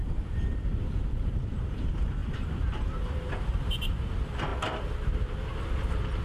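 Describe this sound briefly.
Heavy diesel construction machinery running steadily at work, with occasional sharp metallic knocks and a faint thin whine that comes and goes.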